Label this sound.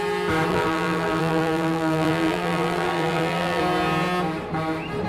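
air horn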